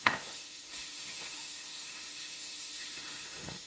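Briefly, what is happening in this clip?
Chicken and zucchini sizzling in a sauce in a frying pan, with a spoon clicking against the pan now and then as it is stirred, over a steady low hum.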